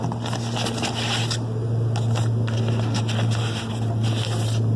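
Soft crinkling of the paper sleeve that a set of new piston rings came packed in, with scattered light clicks as the rings are lifted out and handled, over a steady low hum.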